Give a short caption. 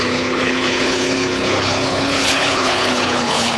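Chevrolet Silverado's Duramax diesel V8 at full throttle, dragging a weight-transfer pulling sled.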